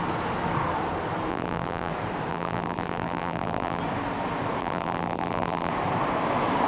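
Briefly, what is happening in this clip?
Audi A1 Sportback driving past on a wet road: a steady mix of engine and tyre noise that swells and fades over several cut-together passes.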